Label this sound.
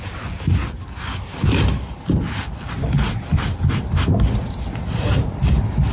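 cloth rubbing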